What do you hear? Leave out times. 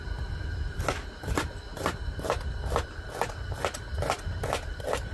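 A kitchen knife slicing a bitter melon on a plastic cutting board.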